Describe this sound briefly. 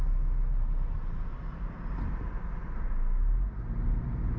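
A car driving on a city street, heard from inside the cabin: a steady low rumble of engine and road noise.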